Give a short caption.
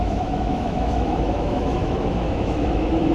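MTR Tuen Ma Line C-train electric multiple unit pulling out of the platform. Its traction motors whine, rising in pitch as it gathers speed.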